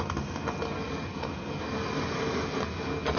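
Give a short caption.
Henry cordless cylinder vacuum cleaner running steadily with a crevice tool on carpet. Frequent sharp clicks and rattles come from foil confetti being sucked up through the tool and hose.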